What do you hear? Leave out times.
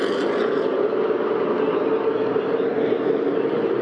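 A field of Super Late Model stock cars racing on an oval, their V8 engines merging into one continuous loud drone that holds steady without a break.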